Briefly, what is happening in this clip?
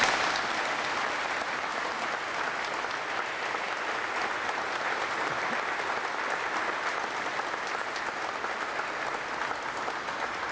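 Congregation applauding in a church.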